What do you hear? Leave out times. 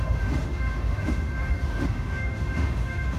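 Freight train of gondolas and tank cars rolling past at close range: a steady low rumble of steel wheels on rail, with a faint steady high whine over it.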